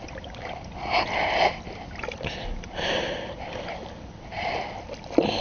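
Water sloshing and splashing in a plastic bowl as a cloth is dunked and squeezed in it, in a few separate bursts, with a louder short sound near the end.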